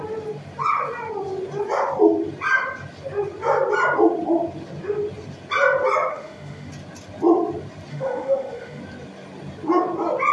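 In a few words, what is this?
dog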